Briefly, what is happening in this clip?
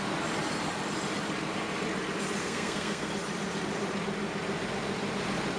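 Metre-gauge train running at speed, heard from an open doorway: a steady, loud mix of the YDM4 diesel locomotive's engine drone and the wheels rumbling on the rails.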